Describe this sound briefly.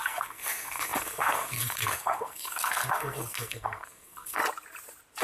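Several people wading through a shallow stream, feet and rubber boots sloshing and splashing in the water in an uneven, irregular pattern.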